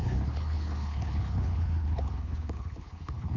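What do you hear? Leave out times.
Motorcycle engine revving in repeated surges, its pitch rising and falling again and again as the throttle is worked on a slippery, muddy trail.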